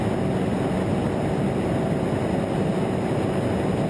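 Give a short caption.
Microlight trike's engine and propeller running steadily at cruise in flight, a constant drone with a steady hum, overlaid by wind rushing past the open cockpit.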